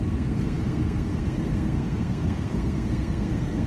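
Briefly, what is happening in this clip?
Steady low rumble of a Boeing 757-200's engines and airflow, heard inside the passenger cabin at a window seat over the wing, as the jet descends on approach to land.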